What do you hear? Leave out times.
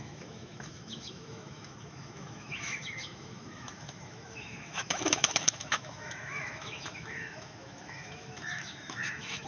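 Domestic pigeons' wings clapping as they take off.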